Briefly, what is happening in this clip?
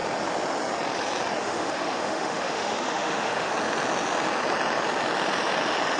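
Handheld gas torch burning with a steady hissing flame as it is played over a steel hatchet head.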